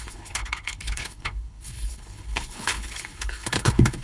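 Clicks and light clatter of small hard items being handled: a string of quick taps and knocks, the loudest a couple of knocks near the end.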